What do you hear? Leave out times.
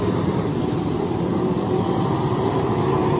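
A pack of dirt-track race cars running laps together.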